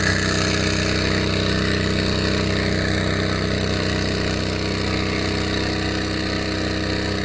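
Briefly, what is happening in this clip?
Fire truck's engine running steadily at the scene: a constant deep hum with a faint regular pulse.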